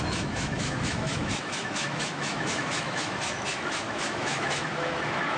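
Rapid spurts of water spray from a hand squeeze-bulb sprayer onto a hot crepe griddle, about four or five a second, stopping about four and a half seconds in. Street noise with a low rumble runs underneath and drops away about one and a half seconds in.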